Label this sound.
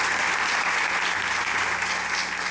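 applause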